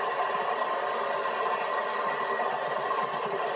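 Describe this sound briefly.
Small-scale train with a yellow F-unit style diesel locomotive running along the track with a steady rattle and clatter, heard through a television speaker.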